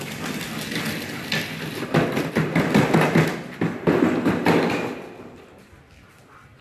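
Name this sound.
dog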